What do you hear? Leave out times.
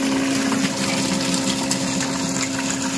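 Homemade 12-volt water pump driven by a 775 DC motor, running with a steady hum, while water gushes and splashes from its outlet pipe.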